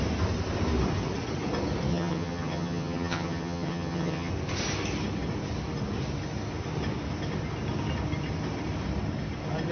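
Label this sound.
flour sifter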